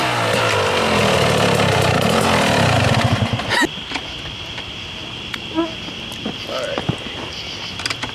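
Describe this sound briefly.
KTM 250 SX two-stroke dirt bike engine revved hard during a rear-wheel burnout on pavement.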